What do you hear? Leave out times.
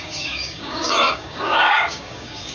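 Parrots squawking.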